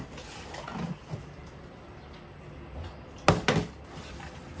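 A partly filled plastic bottle knocking on a table top: one knock at the start, then two sharp knocks in quick succession about three and a half seconds in as a flipped bottle lands and topples onto its side.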